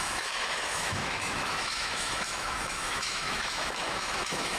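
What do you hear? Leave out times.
Ice hockey on an indoor rink: a steady rushing of skates on ice and rink noise.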